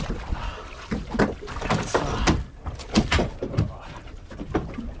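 Irregular knocks and thumps on a small fishing boat, over a steady low wind rumble on the microphone.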